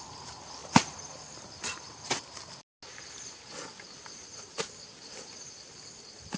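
Gloved hands working through the wet, grassy contents of a cow's stomach, giving a few short, soft wet slaps and squelches, the loudest about half a second in. A steady high chirring of insects sounds behind them.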